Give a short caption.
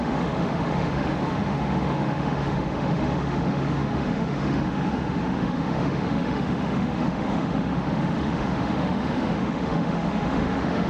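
Boeing 787-8 airliner's Rolls-Royce Trent 1000 jet engines running at taxi power, a steady loud jet noise.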